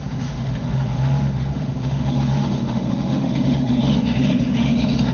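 Car engine running steadily, getting a little louder about a second in, with a hiss higher up growing toward the end.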